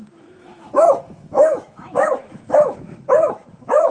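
A beagle-type dog barking at a rooster: six short, evenly spaced barks about every half second, starting about a second in.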